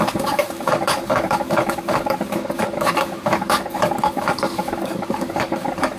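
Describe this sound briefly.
Steel ladle stirring and scraping crisp crushed papad pieces in a nonstick wok.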